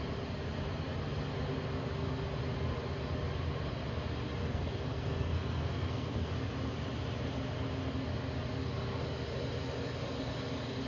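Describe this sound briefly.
Plastic film recycling line running, with the LDPE extruder and strand pelletizer machinery giving a steady, unbroken mechanical noise with a low hum.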